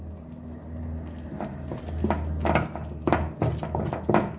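Wooden spoon stirring thick melted cheese-and-cornmeal kuymak in a copper pan, knocking and scraping against the pan in a run of short strokes from about one and a half seconds in. A steady low hum runs underneath.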